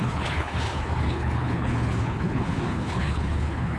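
Ford 351 Windsor V8 idling steadily, a low even rumble.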